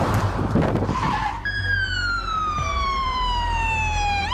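A car rushing past, a loud noisy sweep that fades about one and a half seconds in. Then a siren wails: one long falling tone that swings sharply back up near the end.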